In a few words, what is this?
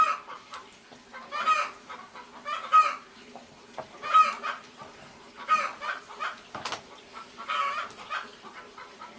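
chicken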